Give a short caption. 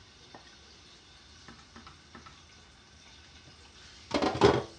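Garlic frying in a pot with a faint steady sizzle, while a spoon stirs and clinks against the pans.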